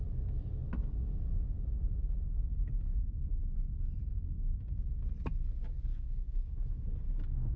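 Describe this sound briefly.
Low, steady rumble of a car driving slowly, heard from inside the cabin, with a few faint clicks.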